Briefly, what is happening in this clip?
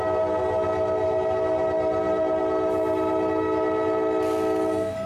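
Freight locomotive's Nathan K5LA multi-chime air horn.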